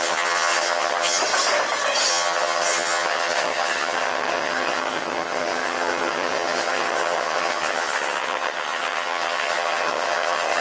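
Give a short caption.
Intermodal freight train's double-stack container cars and trailer flatcars rolling past close by: a steady rumble of steel wheels on rail, with repeated clicks as the wheels cross rail joints and a few brief high squeals.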